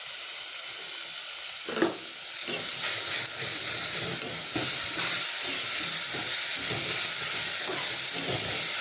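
Tomatoes, mushrooms and potatoes sizzling in hot oil in a metal karahi while a metal spoon stirs and scrapes against the pan. There is a sharper clank of the spoon about two seconds in, and the sizzling grows louder from about four and a half seconds in.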